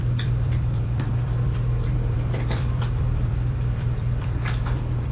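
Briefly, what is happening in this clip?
Kittens eating noisily at a shared food bowl: many small irregular clicks and smacks of chewing and lapping, over a steady low hum.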